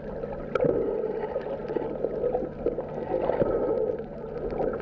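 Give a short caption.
Muffled underwater sound picked up by a camera underwater: bubbling and water movement over a steady low hum, with scattered clicks and knocks.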